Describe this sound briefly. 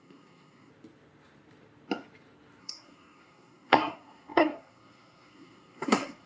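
A handful of short clicks and knocks from a Zenith mixer-grinder's stainless steel jar and its lid being handled: the lid is fitted on and the jar is set onto the grinder base, with the horse gram inside.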